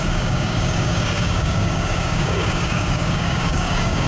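Steady, loud drone of a running machine, unchanging throughout.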